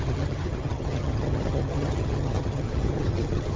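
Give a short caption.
Cabin noise of a KiHa 40/47-series diesel railcar under way: a steady low rumble of the underfloor diesel engine and running gear, with wheel-on-rail noise over it.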